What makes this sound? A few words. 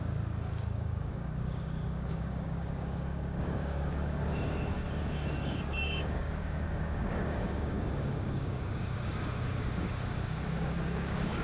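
vehicle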